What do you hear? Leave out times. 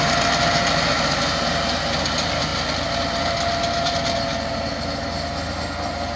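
Massey Ferguson 385 tractor's diesel engine running steadily under load, pulling a rotavator that is working the soil.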